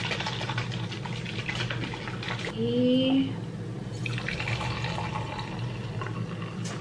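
Chocolate coffee sloshing in a glass jar as it is shaken, then poured from the jar into a mug in a steady liquid pour. A short vocal "ooh" about three seconds in.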